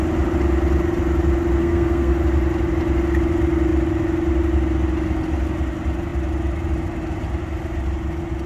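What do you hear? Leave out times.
A pair of Class 37 diesel locomotives passing at low speed, their engines running with a steady deep drone and rumble.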